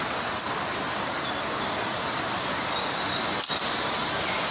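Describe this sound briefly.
A few sharp clicks and a scrape as a memorial candle is lit by hand and set into a stone grave niche, over faint birdsong in the trees.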